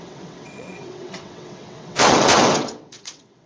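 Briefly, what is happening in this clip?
A range-timer beep.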